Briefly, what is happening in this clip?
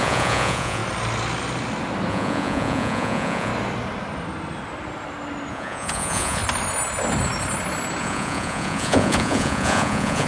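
Front-loading garbage truck with a Curotto Can arm collecting curbside carts: the diesel engine runs steadily under hydraulic load.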